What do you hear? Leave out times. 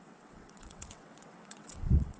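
Snowstorm wind: a faint steady hiss with low gusts rumbling on the microphone.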